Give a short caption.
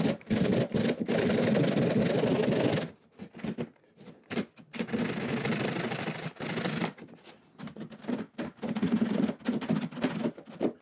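Hand saw (DeWalt reversing back saw) cutting flush through the foot of a painted door casing, its blade guided flat on a scrap vinyl plank.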